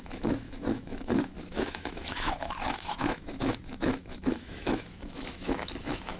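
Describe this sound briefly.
Hard ice cubes being bitten and chewed close to the microphone: repeated loud, sharp cracks and crunches as the ice breaks between the teeth, coming in runs throughout. The cubes are hollow tube-shaped igloo ice.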